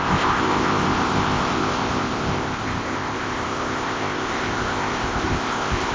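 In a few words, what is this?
ocean waves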